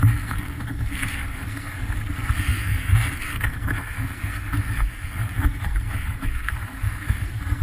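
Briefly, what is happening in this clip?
Wind buffeting the camera microphone in an uneven low rumble, with skis sliding and scraping over snow in irregular turns on a steep descent.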